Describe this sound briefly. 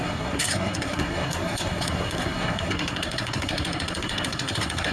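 Socket ratchet clicking in quick runs while the crankshaft main bearing cap bolts of a Hino truck engine are tightened, with a few sharp metal clinks between the runs. A steady low engine hum runs underneath.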